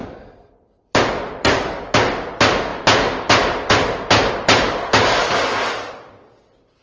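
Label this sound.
sheet metal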